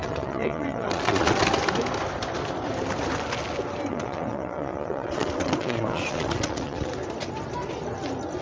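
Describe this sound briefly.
Domestic pigeons cooing.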